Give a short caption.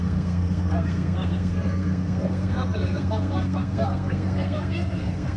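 Leyland Panther single-deck bus's engine pulling on the road, heard from inside the saloon.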